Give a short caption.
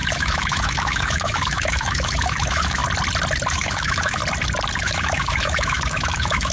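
Small woodland stream trickling steadily over leaves and mossy logs.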